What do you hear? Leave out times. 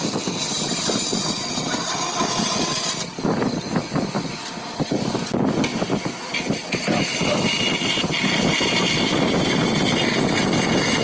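Band saw running and cutting through pine boards, a steady dense whir and rasp.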